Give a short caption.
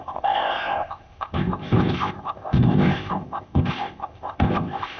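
Buff Orpington hens clucking.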